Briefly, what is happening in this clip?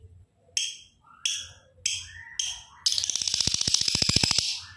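Lovebird calling.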